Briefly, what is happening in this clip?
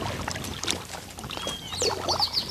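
A knife blade scraping the scales off a fish, in quick irregular scratching strokes.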